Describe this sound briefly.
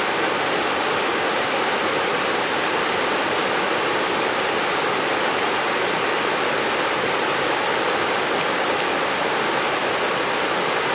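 River water rushing steadily over shallow rocky rapids.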